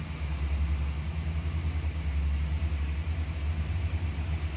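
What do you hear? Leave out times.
Speedboat's twin outboard motors running under way, a steady low drone over the rush of water along the hull.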